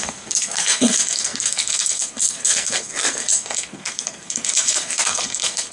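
A foil Pokémon trading-card booster pack (BREAKpoint) being torn open by hand: irregular crinkling and ripping of the foil wrapper.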